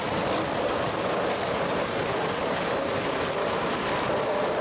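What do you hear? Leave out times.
Heavy snow-removal trucks running on a snow-covered road.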